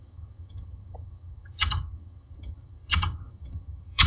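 A computer mouse clicking: about five separate sharp clicks spread irregularly across a few seconds.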